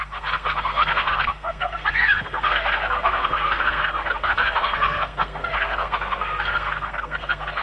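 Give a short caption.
A flock of chickens clucking continuously.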